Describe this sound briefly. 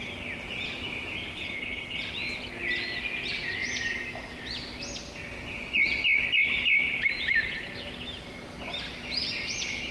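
Small birds chirping and twittering in bursts.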